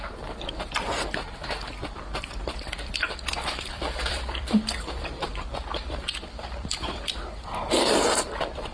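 Wide flat noodles in sesame-paste sauce being chewed and slurped: wet smacking and clicking mouth sounds, with one longer, louder slurp about seven and a half seconds in.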